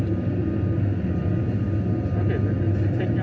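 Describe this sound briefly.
Jet airliner flight simulator's engine and airflow sound: a steady low rumble with a thin steady whine above it. Scattered faint clicks and creaks sound through it.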